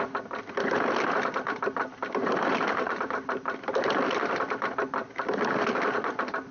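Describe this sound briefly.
A push mower's small engine being pulled over repeatedly by its recoil starter rope without firing, with a compression tester in the spark plug hole.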